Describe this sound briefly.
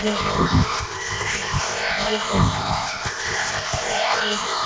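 Vintage Guillotine control-line combat model plane's small two-stroke glow engine running at high speed in a steady high-pitched whine.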